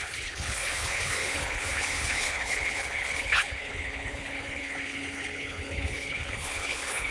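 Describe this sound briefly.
Greenworks electric pressure washer running steadily with the hiss of a foam cannon spraying snow foam.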